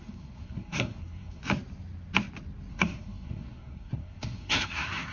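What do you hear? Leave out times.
Chef's knife chopping orange peel into thin strips on a plastic cutting board.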